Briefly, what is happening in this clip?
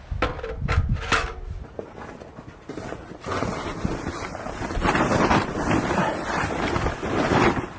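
Handling noises.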